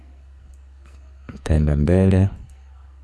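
A few faint computer mouse clicks over a steady low hum, with one short spoken word about one and a half seconds in.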